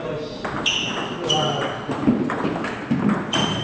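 Table tennis rally: the ball being struck by the paddles and bouncing on the table, a series of sharp pocks with a brief ring, several a second or so apart.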